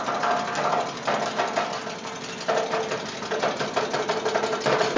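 Orimas BC-02 vegetable cutting machine running and slicing carrots, with a rapid, even chopping clatter over a steady motor hum. A sharp knock comes near the end.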